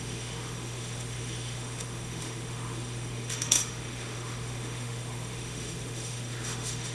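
Black 3D-printed plastic mount pieces clicking and tapping as they are handled and slid together, with a sharper cluster of clicks about halfway through. A steady low hum runs underneath.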